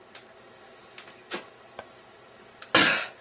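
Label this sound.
cough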